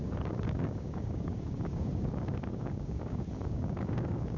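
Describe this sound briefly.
Wind buffeting the microphone, a loud, steady rumble, with lake waves washing and splashing against the breakwater rocks underneath.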